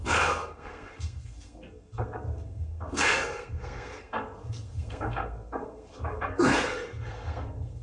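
Repetitions on a plate-loaded lever swing machine loaded with 20 kg: a loud rushing burst with each swing, three times about three and a half seconds apart, with quieter knocks and creaks between.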